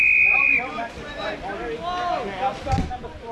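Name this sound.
whistle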